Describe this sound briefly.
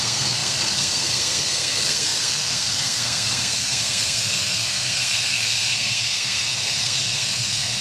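Boeing 757-200 airliner's twin jet engines at low taxi power as it rolls slowly past close by: a loud, steady jet whine and hiss over a low hum.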